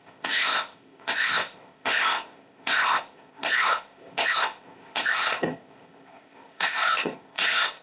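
Hand file rasping along the sharpened edge of a steel lawn mower blade in steady strokes, a little over one a second, with a short pause about five and a half seconds in: the file is knocking the burr off the edge.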